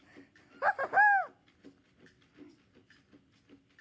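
A short, high squeal that rises and falls in pitch, about a second in, followed by faint, regular ticking a little over twice a second.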